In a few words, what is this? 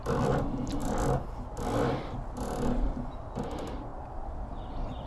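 scope turret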